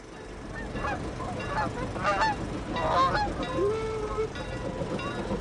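Geese honking: a run of overlapping calls that is busiest in the first half, then one longer, lower call about four seconds in.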